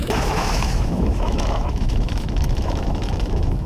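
Wind rumbling on the microphone over water around the boat, with some splashing from a large hooked blue catfish at the surface beside the landing net.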